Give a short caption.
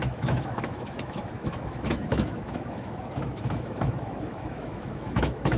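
Open carriage of a 12¼-inch gauge miniature railway train running along the track. There is a steady rumble and rattle, with frequent irregular sharp clicks and knocks from the wheels on the rails.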